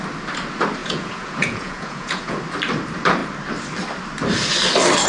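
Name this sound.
cookware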